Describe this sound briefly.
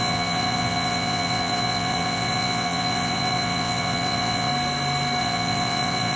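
HumminGuru ultrasonic vinyl record cleaner in its drying cycle, its fans running with a steady hum, a high whine and an airy hiss while the record turns slowly in the slot.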